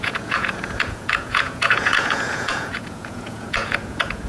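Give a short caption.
Light, irregular clicks and taps of metal and plastic parts as a router guide bushing is snapped into the router's base plate and its retainer ring fitted.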